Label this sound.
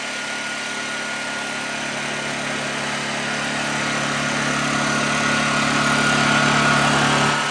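generator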